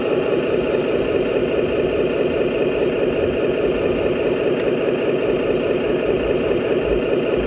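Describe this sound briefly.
Electric-driven hydraulic pump of a 1:12 scale remote-control excavator whining steadily while the machine works.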